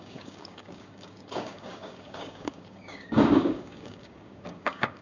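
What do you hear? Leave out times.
A person biting into and chewing naan-pit-roasted lamb leg close to a clip-on microphone: meat being torn off with the teeth and chewed, with scattered small clicks.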